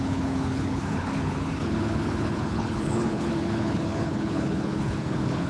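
Bus engine running under way, heard from inside the driver's cab over road noise, its note stepping up in pitch about one and a half seconds in.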